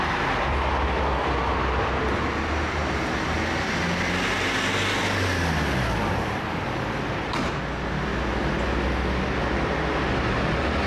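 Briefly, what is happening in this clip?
Road traffic going by: a steady wash of passing vehicles.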